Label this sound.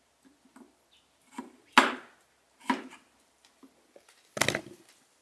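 potato chopping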